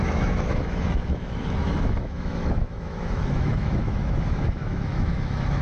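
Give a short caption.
Engine of a moving road vehicle running steadily, with rushing road and air noise, heard from the vehicle itself.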